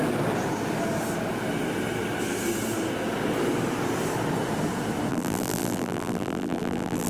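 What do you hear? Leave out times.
JR East E233-1000 series electric train pulling into the platform and slowing to a stop. Its traction motors whine in several tones that fall in pitch as it brakes, and its wheels click over rail joints.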